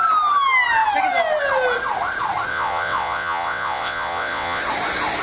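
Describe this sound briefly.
Ambulance sirens.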